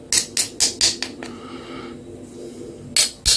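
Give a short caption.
Metal spoon stirring a dry oat-and-flour biscuit mixture in a plastic mixing bowl. A stretch of rapid scraping comes first.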